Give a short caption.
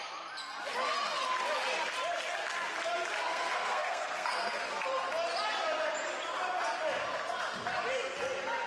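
Indoor basketball game: a basketball bouncing on the hardwood court amid shouting voices of players and benches, echoing in a large gym.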